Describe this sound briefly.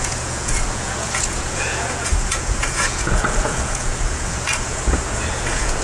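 A thin metal rod stirring and scraping through smoking titanium powder residue in a shallow steel tray, after the powder fire has been put out with FEM-12 SC: scattered light clicks and scrapes over a steady low rumble.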